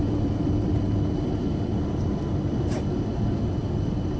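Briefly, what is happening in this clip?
Jet airliner's engines and rolling rumble heard from inside the passenger cabin as the plane moves along the runway. A loud, dense rumble carries a whine that slides down in pitch.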